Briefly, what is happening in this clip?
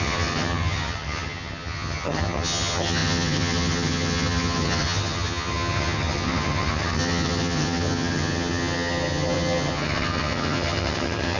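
Diesel engine of a Heil Mini Rapid Rail garbage truck revved repeatedly in neutral, its pitch climbing and dropping with each rev over a heavy low rumble.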